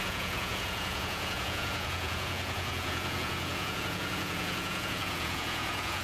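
Triumph Trophy 1200's inline-four engine idling steadily.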